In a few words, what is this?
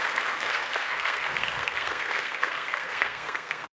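audience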